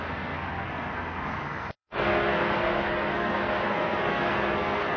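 Steady outdoor background noise, broken by a brief dropout about two seconds in. After the dropout it comes back louder, with a steady low drone of a few held tones, like a distant engine or traffic.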